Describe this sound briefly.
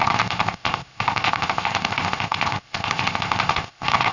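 Mechanical keyboard being typed on.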